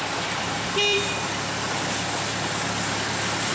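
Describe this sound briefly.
A 600 mm narrow-gauge diesel locomotive approaches and passes, its engine a steady low drone.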